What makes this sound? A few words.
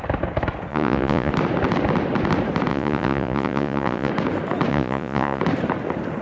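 firework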